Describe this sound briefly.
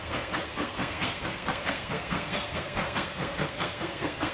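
West Country class steam locomotive 34092 'City of Wells', a three-cylinder Bulleid Light Pacific, working a train towards the listener. Its exhaust beats come in a steady rhythm over a constant hiss of steam, and grow louder as it draws near and comes alongside.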